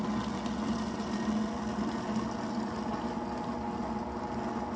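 Countertop jug blender's motor running steadily, pureeing steamed red dates and kidney beans with only a little water into a thick paste.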